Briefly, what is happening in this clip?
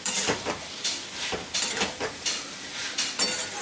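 Spatula scraping and knocking against a kadai while stirring fried potatoes and cauliflower into poppy-seed paste.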